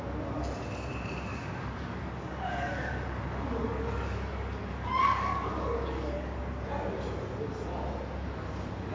Radio Rijeka, Rijeka, pedestrian passage
Pedestrian passage across/below building of Radio Rijeka.
1 June 2009, 18:20